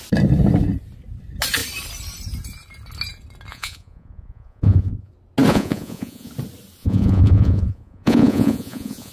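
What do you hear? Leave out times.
A series of separate crashes, about nine in all, as glass and other objects smash on tile paving, with glass breaking and shattering.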